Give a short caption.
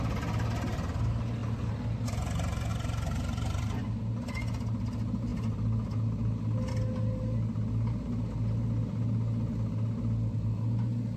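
Diesel engines of a farm tractor and a JCB 3DX backhoe loader running as soil is loaded into the tractor's trolley: a steady low engine drone that swells with harder revving in several stretches.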